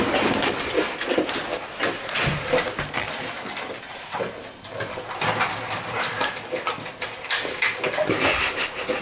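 Two Cane Corsos eating dry food from stainless steel bowls in wire crates: irregular crunching and the clatter of the metal bowls.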